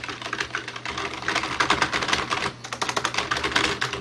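Fast typing on a computer keyboard: a dense run of key clicks that gets louder about a second in, with a brief pause near three seconds. A steady low hum sits underneath.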